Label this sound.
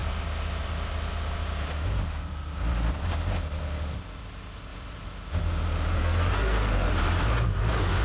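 tractor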